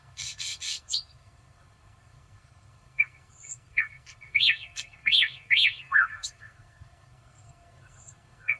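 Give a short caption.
Thrush nightingale singing.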